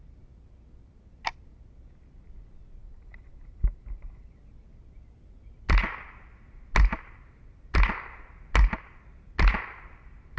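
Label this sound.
rifle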